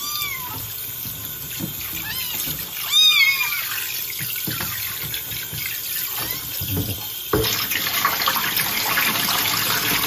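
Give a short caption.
A wet kitten giving a few short, high meows while being bathed, over running water from a handheld shower head splashing into a basin.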